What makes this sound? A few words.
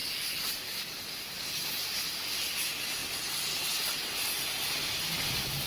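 hiss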